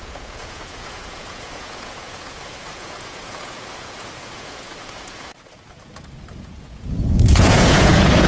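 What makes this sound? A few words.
thunderstorm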